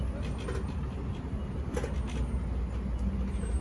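Road traffic on a city street: a steady low rumble of motor vehicles.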